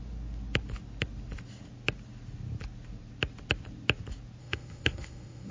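Stylus tapping on a tablet screen while handwriting: a dozen or so light, irregularly spaced clicks as each pen stroke lands, over a faint low hum.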